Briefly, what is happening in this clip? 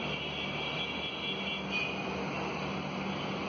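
Passenger coaches of a departing express train rolling past: a steady rumble of wheels on rails, with short high-pitched squeals now and then.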